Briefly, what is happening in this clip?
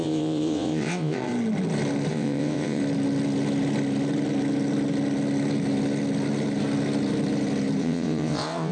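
Ferrari XX-programme race cars' V12 engines.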